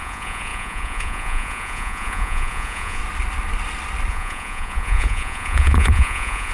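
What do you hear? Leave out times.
Mountain bike ridden along a leaf-covered dirt trail, recorded by a handlebar-mounted camera.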